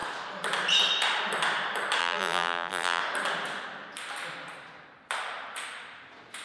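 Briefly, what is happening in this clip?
Table tennis rallies: the celluloid-type plastic ball clicking off rubber-faced paddles and bouncing on the table in quick runs of hits, each click trailing off in a long echo in the hall. Three rallies follow one another.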